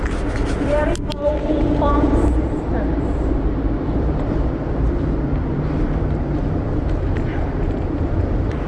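A steady low mechanical hum with several fixed low pitches fills a large, hard-walled hall. About a half to two and a half seconds in, indistinct voices and a few sharp clicks sound over it.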